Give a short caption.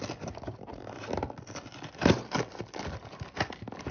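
Clear plastic bags of LEGO pieces being handled and opened out of their box: crinkling and tearing plastic with sharp knocks.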